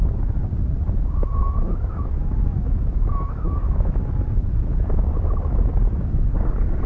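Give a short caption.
Wind buffeting the microphone of a high-altitude balloon payload falling under its parachute just after the balloon burst: a loud, steady low rumble with a faint wavering whistle at times.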